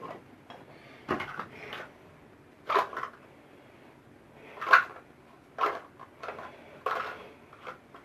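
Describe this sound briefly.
Irregular crinkling and clicking as a small plastic bag of faucet repair-kit parts (springs and seats) is handled.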